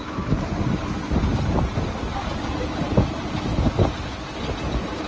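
Wind buffeting the microphone over a steady vehicle hum at a tram stop, with a few scattered sharp knocks.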